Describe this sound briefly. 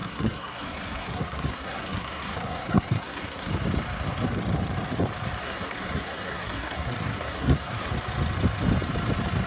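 Case IH tractor's diesel engine running as the tractor drives, fainter as it moves away and louder as it comes back toward the listener, with a faint steady whine over the engine.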